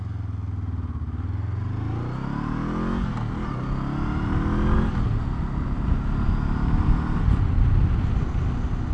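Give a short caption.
Honda SCL500's parallel-twin engine idling.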